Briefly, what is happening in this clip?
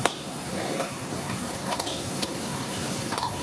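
Food frying in a pan with a steady sizzle while a metal utensil stirs it, with frequent sharp clinks against the pan.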